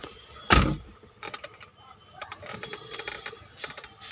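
Handling noise: one loud, dull thump just under a second in, then scattered light clicks and rattles as the diagnostic tablet in its rubber case is moved about.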